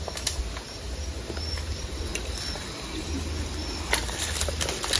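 Outdoor ambience: a steady low rumble on the microphone, with faint short high chirps of insects or birds and a few small clicks.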